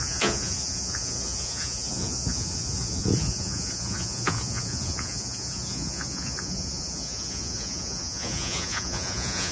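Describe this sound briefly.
A cat eating dry kibble from a ceramic bowl: faint crunching and small clicks of kibble and bowl.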